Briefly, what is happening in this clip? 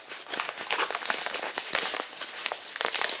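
Yellow padded paper mailer being handled and squeezed, crinkling in a dense run of irregular crackles.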